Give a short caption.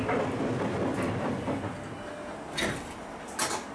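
Running noise inside an Odakyu 5000 series electric commuter car.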